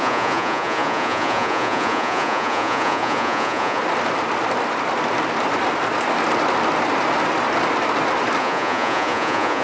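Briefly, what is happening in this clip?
Heavy cloudburst rain pouring down steadily, an even, unbroken hiss.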